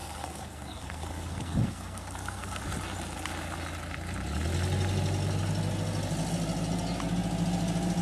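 Hyster H1.8FT LPG forklift's engine running as the truck drives and turns, its pitch and loudness rising a little before halfway through as the engine speeds up. A single sharp knock about one and a half seconds in.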